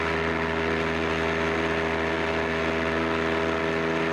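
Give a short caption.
SS Southern Cross's whistle sounding one long, steady, deep blast.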